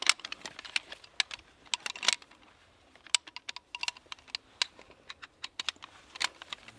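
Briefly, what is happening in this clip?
Metal poles of a folding camp chair clicking and clinking as the sections are fitted together and the frame is set up, in quick irregular knocks.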